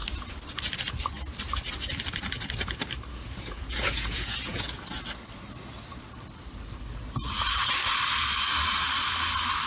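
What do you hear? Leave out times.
Aluminium powder fizzing in a sodium hydroxide and sulfide solution.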